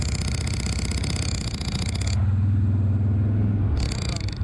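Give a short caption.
A 2022 Polaris Ranger XP 1000 Northstar UTV's twin-cylinder engine runs with a steady drone, heard from inside its enclosed cab. Tall weeds scrape and swish against the body in several loud passes.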